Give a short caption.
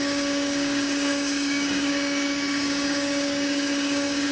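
CNC milling spindle at 17,000 rpm running an 8 mm ball-end mill on a finishing pass through wood.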